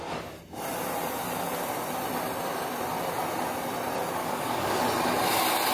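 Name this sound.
welding torch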